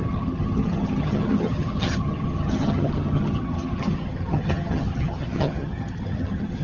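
Boat engine running steadily at low speed, with wind and water noise and a few light knocks about two seconds in.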